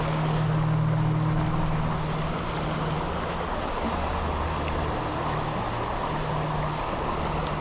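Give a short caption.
Shallow creek water running steadily over rocks, a constant rushing, under a low uneven rumble that swells and fades.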